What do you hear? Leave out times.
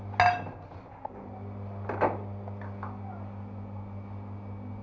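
A few clinks and knocks of a cooking pan and utensils.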